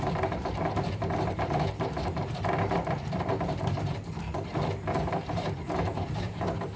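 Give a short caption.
Elna portable embroidery machine stitching a design.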